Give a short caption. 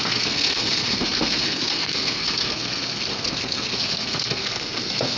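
Hailstorm: a dense, steady clatter of hailstones pelting down with rain, full of sharp individual cracks and ticks from stones striking.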